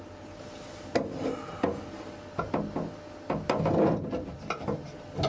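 A metal toilet ball tap (float valve) being handled and refitted into the cistern's inlet hole: irregular clunks, clicks and scraping of metal against the tank, starting about half a second in.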